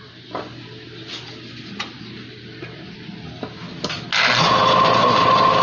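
A few faint clicks and taps, then a little over four seconds in the air compressor starts abruptly and runs loud and steady with a high hum. Its motor is being started by a timer relay fitted in place of its failed centrifugal switch.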